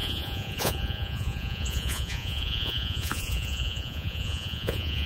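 A steady, high-pitched, pulsing chorus of small frogs calling from the woods, with low wind rumble on the microphone and a few faint clicks.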